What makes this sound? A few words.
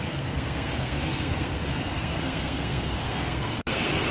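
rain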